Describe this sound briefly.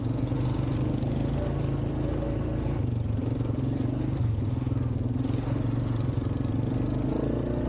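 ATV engine running under changing throttle while riding a trail, its pitch stepping up and down.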